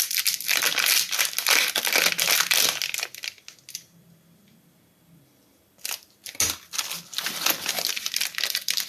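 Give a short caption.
Plastic sweet wrappers crinkling and tearing as they are handled and opened.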